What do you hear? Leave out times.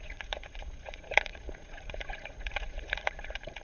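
Underwater sound through a GoPro housing: a scuba diver's breathing and exhaled bubbles gurgling now and then, over a steady hiss with frequent faint crackling clicks.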